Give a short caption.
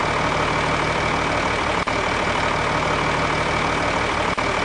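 Combine harvester engine running steadily, with a steady high whine and a slow low pulsing.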